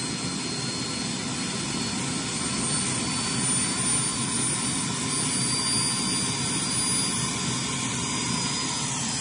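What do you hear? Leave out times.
Model gas-turbine engine of a scale Lama helicopter running at full throttle: a steady jet whine whose high tones slowly rise in pitch.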